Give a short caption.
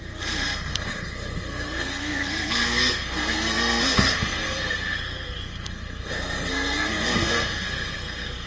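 1984 Yamaha IT200's two-stroke single-cylinder engine revving up and down again and again as the bike is ridden along a dirt trail.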